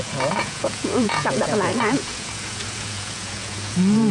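Slurping and eating noodles with chopsticks from a small bowl, with several sharp wet slurps in the middle. A voice makes short pitched sounds between mouthfuls, without clear words.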